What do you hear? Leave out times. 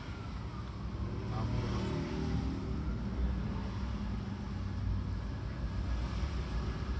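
A siren sounds over a steady low rumble.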